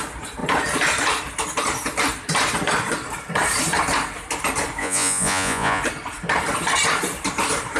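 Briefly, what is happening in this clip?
Passenger coaches of an express train rolling slowly past at close range. Their steel wheels on the rails and joints, and the running gear, make a dense, continuous metallic clatter and clanking that stays at the same level throughout.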